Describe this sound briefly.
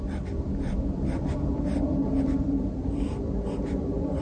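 Pencil scratching on textured cold-press watercolour paper in a string of short, quick strokes, faint but clear.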